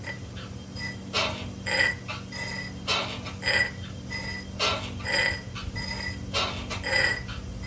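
Hand tapping a leather-hard clay pot off-centre on a spinning electric pottery wheel to centre it for trimming, the taps coming in pairs about every second and a half, over the wheel motor's steady hum. A faint high chirp repeats about twice a second.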